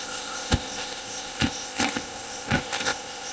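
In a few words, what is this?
chopping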